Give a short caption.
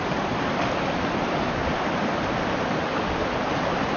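Fast shallow river rushing over rocks, a steady flow of water.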